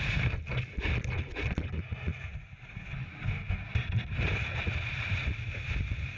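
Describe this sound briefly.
Snow shovel scooping and pushing deep snow, heard through a camera mounted on the shovel itself: a constant low rumble of handling noise and wind on the microphone.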